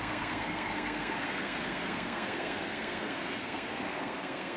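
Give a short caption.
Colas Rail Class 60 diesel locomotive hauling a train of track maintenance machines.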